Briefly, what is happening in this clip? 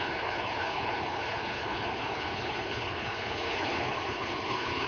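Jet engines of a twin-engine widebody airliner running at high power as it rolls down the runway, with a steady whine over a broad roar.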